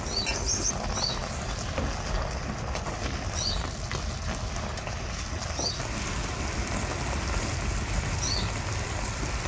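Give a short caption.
Noodles in tomato broth simmering in a frying pan on a portable gas stove: a steady bubbling hiss with scattered small pops and clicks.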